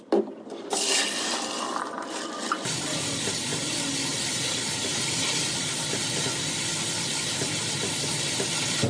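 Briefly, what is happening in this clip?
A measuring cup clinking and scraping against a stainless steel bowl as soaked black beans are scooped into a metal strainer.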